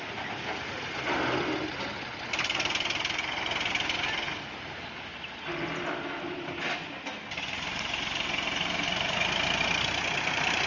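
Eicher 548 tractor's three-cylinder diesel engine running as it pulls a trailer loaded with soil, getting louder in the second half as it works harder.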